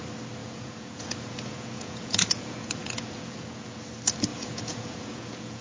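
Light clicks and taps of a metal-tipped Rainbow Loom hook against the loom's plastic pegs and rubber bands as bands are lifted over. There is a small cluster about two and a half seconds in and a sharper single click just past four seconds, over a faint steady hum.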